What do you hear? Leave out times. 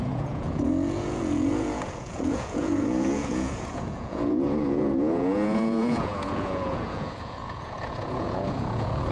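Dirt bike engine revving up and falling back over and over as the throttle is worked.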